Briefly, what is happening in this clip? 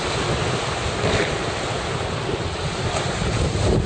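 Wind buffeting the microphone over the steady rush of sea surf.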